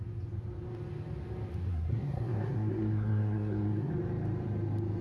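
A motor vehicle engine running with a steady hum, louder from about one and a half seconds in.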